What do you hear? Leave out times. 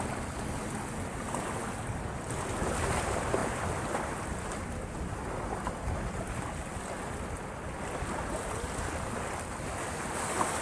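Small waves breaking and washing up a beach.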